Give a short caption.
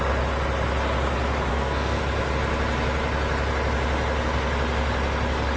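Praga V3S army truck's air-cooled six-cylinder Tatra diesel heard from inside the cab while driving, a loud, steady low drone.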